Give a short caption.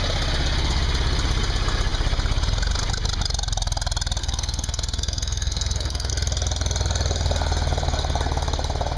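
Engine of an early open touring car running as the car pulls away and drives off at low speed, a steady low rumble.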